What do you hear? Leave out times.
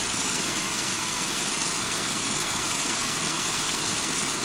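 A 2005 Subaru Forester's flat-four engine idling steadily with the air conditioning running. Refrigerant is being charged into the low side of a system that is still reading low. It makes an even, unbroken rush of noise.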